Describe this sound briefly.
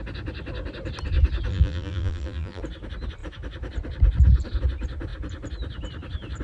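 A dog panting rapidly with its mouth open.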